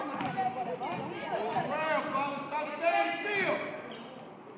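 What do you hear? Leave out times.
A basketball bouncing on a hardwood gym floor during play, as a run of short knocks, under shouting voices of players and spectators throughout.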